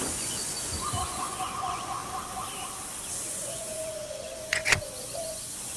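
Outdoor forest ambience with birds calling over a steady hiss, and a sharp click about four and a half seconds in.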